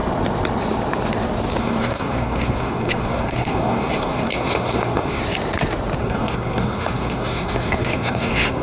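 Paper envelope being opened and handled: irregular rustling with many short, sharp paper crackles.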